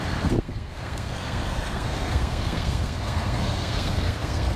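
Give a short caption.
CSX freight train passing close by: a steady low rumble and rattle of freight cars rolling over the rails, with wind buffeting the microphone.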